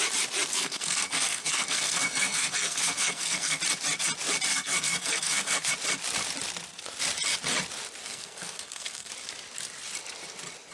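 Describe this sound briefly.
A hand pruning saw cutting through a branch in quick, rasping back-and-forth strokes.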